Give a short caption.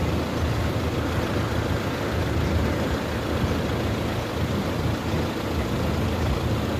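Steady low rumble of road vehicles idling while they wait at a railway level crossing.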